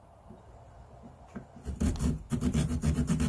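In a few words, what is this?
hand saw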